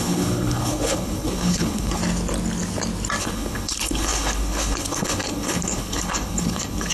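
Close-miked chewing of a mouthful of Caesar salad, with short, irregular crisp clicks and crunches as it is chewed.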